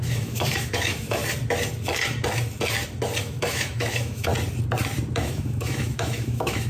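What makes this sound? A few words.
stirring stick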